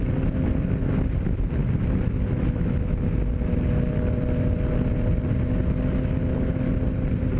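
Yamaha MT-09 Tracer's three-cylinder engine running at a steady highway cruise, a steady even engine tone under heavy wind rush.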